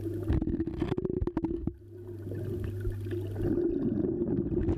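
Muffled underwater sound from a camera held under the water: water sloshing and gurgling against the housing, with a string of short clicks and knocks in the first two seconds and another just before the end.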